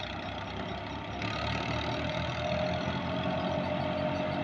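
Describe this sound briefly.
New Holland 480 tractor's diesel engine running, turning a wheat thresher through its PTO shaft.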